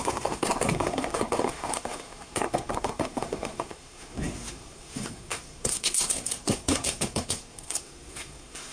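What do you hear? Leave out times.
Steel trowel scraping and knocking against a plastic basin while working and scooping wet sand-and-cement mortar: runs of sharp clicks and taps broken by several longer scraping passes.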